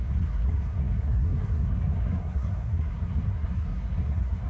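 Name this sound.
ambient rumble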